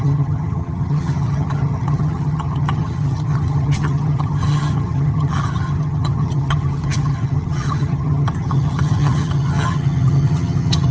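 A steady low hum that gets louder about nine seconds in, with scattered light clicks and taps over it.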